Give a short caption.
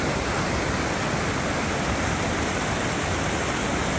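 Creek running: a steady rush of water that holds even throughout.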